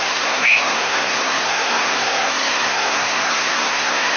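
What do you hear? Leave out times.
Steady rush of a stream.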